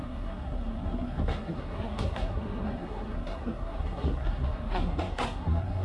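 Aerial fireworks going off: a continuous low rumble of booms with sharp cracks on top, several in quick succession about four and a half to five and a half seconds in.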